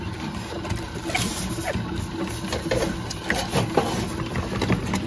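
Quail pecking and scratching at feed and litter in a feeder tray, a rapid irregular pattering, with a few short chirps. Dry feed rattles into a plastic tray as it is poured.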